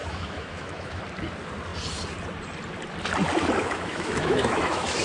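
Creek water running over rocks, a steady rushing that grows louder about three seconds in.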